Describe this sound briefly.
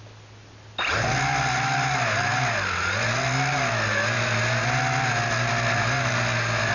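Intruder UFO quadcopter drone's electric motors and propellers whirring, heard from the camera mounted on the drone.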